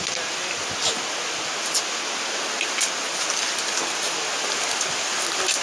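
Steady wind noise on a camcorder microphone, an even rushing hiss, with a few short sharp clicks scattered through it.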